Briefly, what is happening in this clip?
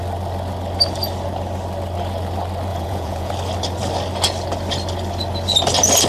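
Fishing boat's engine running steadily with a low hum.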